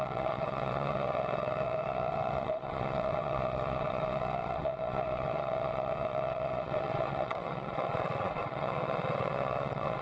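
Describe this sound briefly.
A quarter midget's small single-cylinder Honda four-stroke engine running hard at racing speed, heard onboard; its pitch wavers gently up and down as the car goes around the oval.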